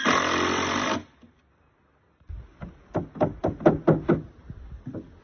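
Cordless drill running in short bursts, then one longer run as it drives a screw into a floorboard. After a pause, a quick run of a dozen or so wooden knocks as a block is knocked against a board edge to seat the tongue-and-groove floorboards tight.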